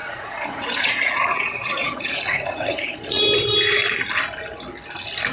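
Wet, liquid sounds from a pot of pork curry cooking on the stove, bubbling and splashing irregularly, loudest about two and a half to three and a half seconds in.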